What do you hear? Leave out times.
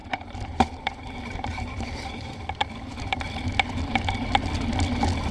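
Mountain bike rolling fast over a dirt singletrack: steady tyre noise on the packed earth, with the chain and frame rattling in frequent sharp clicks over bumps.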